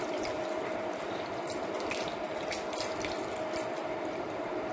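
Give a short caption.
Salt brine poured steadily from a plastic jug into a plastic tub, splashing over the stuffed eggplants packed inside to cover them for pickling.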